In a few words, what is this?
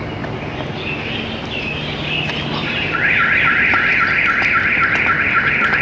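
car alarm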